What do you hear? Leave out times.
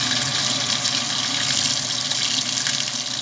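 Pot of duck soup boiling on a gas stove: a steady rush of bubbling broth.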